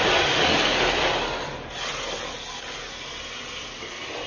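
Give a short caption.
Rear-wheel-drive MST RC drift car sliding on a concrete floor.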